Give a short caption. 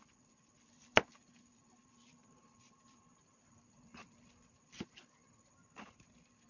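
Cleaver blade chopping down onto a cutting board while slicing a red onion.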